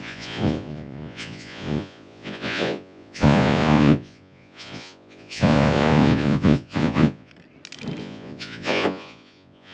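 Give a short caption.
Aerosol spray paint ignited over the canvas, going up in several rushing whooshes of flame.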